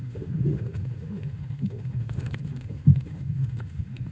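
Swimmers' kicks and bubbles heard underwater through a submerged camera: a muffled, low wash of moving water with scattered faint ticks and one sharp knock about three seconds in.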